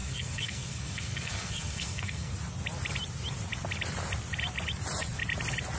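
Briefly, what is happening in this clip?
Birds calling in short, high chirps, in quick clusters of two to five notes that repeat all through, over a steady low rumble.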